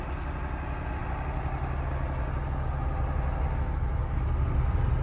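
Diesel engine of a John Deere 8410 tractor pulling a grain cart, a steady low rumble heard from inside a truck cab, growing louder as the tractor draws up alongside.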